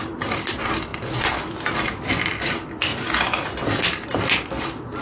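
Mixed chopped nuts and pumpkin seeds being stirred in a frying pan with a silicone spatula, giving irregular sharp clicks and crackles over a scraping rustle. This is the sign that the nuts have begun to roast.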